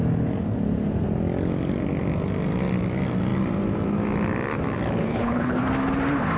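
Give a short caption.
TVS Apache RR 310's single-cylinder engine running at idle.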